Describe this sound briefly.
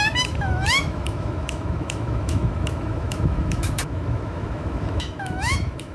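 Female Indian ringneck parrot calling: short rising whistles in quick groups of two or three, mixed with higher, harsher squawks. Sharp clicks are scattered throughout.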